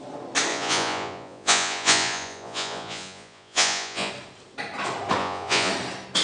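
Billiard play: about a dozen sharp knocks at irregular intervals, each trailing off briefly.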